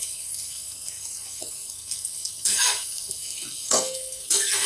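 Spatula stirring and scraping fried roti pieces in a metal kadhai, with three sharp clanks against the pan from about two and a half seconds in, one of them ringing briefly.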